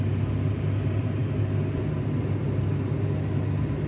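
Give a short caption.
A steady low hum with a rumbly noise over it, unchanging throughout.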